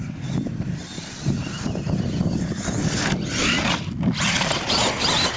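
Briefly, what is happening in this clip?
R/C monster truck driving and revving on a dirt course: its motor whines in short rising sweeps over a steady rumble of tyres and outdoor noise.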